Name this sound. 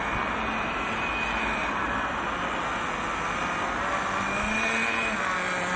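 nitro engine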